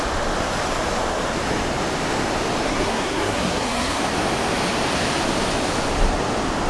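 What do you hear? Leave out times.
Ocean surf: waves breaking and whitewater rushing in a steady hiss.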